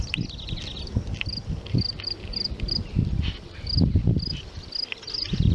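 Insect chirping steadily in summer grassland: short high chirps, about two to three a second. Under it are low rumbling bursts of noise from the walking, handheld camera, loudest around the middle and near the end.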